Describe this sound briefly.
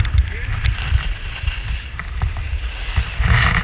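Skis sliding on packed snow, heard through a pole-mounted action camera, with wind rumbling on the microphone and scattered sharp clicks.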